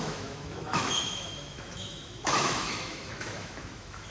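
A badminton rally: racket strings strike the shuttlecock in two sharp hits about a second and a half apart, the second louder, each ringing on in the hall. Between the hits, shoes squeak on the court mat.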